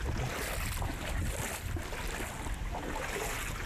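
Shallow floodwater sloshing and splashing with irregular small splashes, as from someone wading through it.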